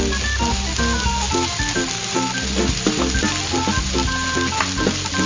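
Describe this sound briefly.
Meat pieces sizzling as they fry in a miniature stainless saucepan, stirred with a tiny metal spoon that gives occasional light clicks against the pan.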